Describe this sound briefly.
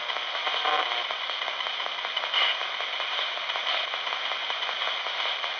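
RadioShack pocket AM radio used as a ghost box, sweeping up the AM band on its own: a steady hiss of static as it steps from frequency to frequency.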